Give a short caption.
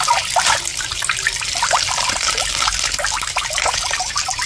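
Water trickling and splashing as leafy wild greens are washed by hand in a wok of water, with small irregular splashes and leaf rustles over a steady trickle.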